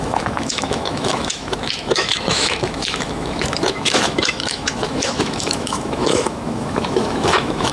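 Close-miked chewing of raw soy-sauce-marinated tiger shrimp: a dense run of irregular wet clicks and crunches, several a second.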